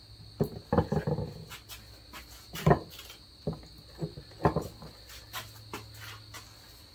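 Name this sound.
transaxle case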